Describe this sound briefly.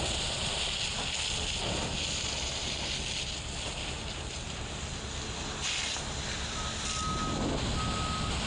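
Fire hose spraying water onto smouldering ground and debris, a hiss over a steady low rumble, with a few knocks.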